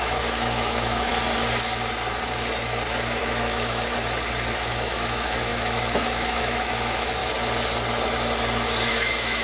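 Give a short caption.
Small benchtop belt sander running steadily with a motor hum, its belt sanding a 3D-printed TPU plastic part with a hissing rasp. The hiss briefly brightens several times as the part is pressed to the belt.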